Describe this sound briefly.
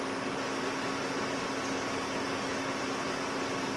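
Metal lathe running with a steady hum and a constant tone while a light spring cut is taken along a jack screw to check how much the work deflects.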